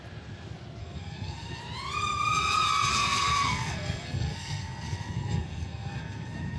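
FPV quadcopter's motors whining. The pitch climbs about one and a half seconds in, is loudest for a second or two, drops sharply about four seconds in, then settles into a steadier, lower whine as the throttle changes. Wind rumbles on the microphone throughout.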